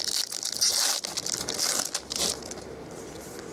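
Foil wrapper of a baseball card pack crinkling and tearing as it is opened by hand, mostly in the first two and a half seconds, then dying down.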